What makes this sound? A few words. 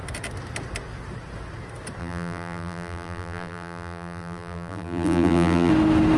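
sawmill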